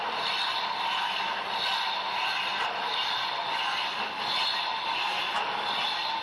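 Pedal-driven hacksaw sawing metal: the blade scrapes back and forth in strokes about once a second, with light clicks and clatter from the linkage.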